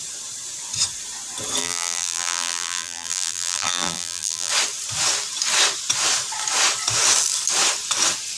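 Stuffed paratha being rubbed and turned on a hot iron tawa: a run of short scraping, rubbing strokes, about two a second, over a light sizzle of oil.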